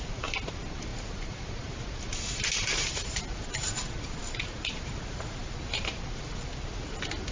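Hands handling a small metal ball chain and plastic packaging: scattered light clicks and rustles, with a louder burst of crinkling about two and a half seconds in.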